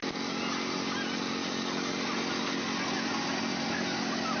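Outdoor market background noise: a steady low machine hum under faint, indistinct crowd chatter, starting with an abrupt cut just after the beginning.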